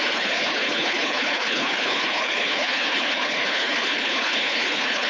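Steady, loud hiss of static from a Tecsun PL-880 shortwave receiver tuned between stations in the 41-metre band, with no signal coming through.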